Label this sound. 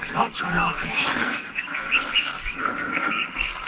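footsteps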